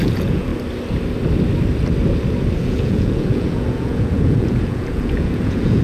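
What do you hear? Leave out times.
Wind buffeting the microphone, a steady low rumble.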